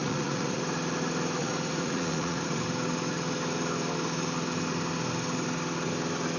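Concrete mixer truck's diesel engine running steadily at a constant pitch while the truck discharges concrete from its drum down the chute.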